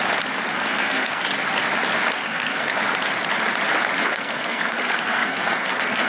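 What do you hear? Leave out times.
Audience applauding.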